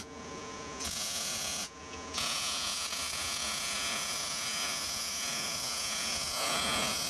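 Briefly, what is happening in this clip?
Wire-feed (MIG) welding arc crackling steadily on steel plate.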